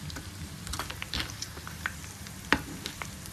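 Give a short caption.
Pieces of dried salted fish frying in shallow oil in a non-stick pan.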